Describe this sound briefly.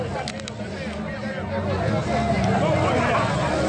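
Hubbub of a large crowd on the move: many overlapping voices talking and calling out over a steady low rumble.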